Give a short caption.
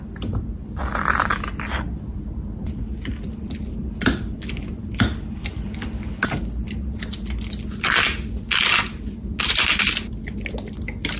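Food-preparation handling sounds: a spoon scooping ripe avocado flesh into a small ceramic bowl and a metal utensil mashing it, with repeated scrapes and clinks of metal against the bowl. The sounds come as scattered short clicks and scrapes.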